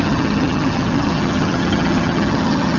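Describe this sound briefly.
Farmtrac 26H compact tractor's diesel engine running steadily while the tractor moves a boat trailer, with an even, unchanging pitch.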